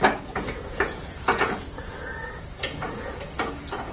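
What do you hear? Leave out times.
Wood lathe spinning down.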